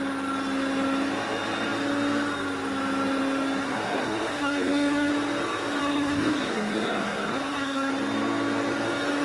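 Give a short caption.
Hoover self-propelled upright vacuum cleaner running steadily as it is pushed back and forth over a rug.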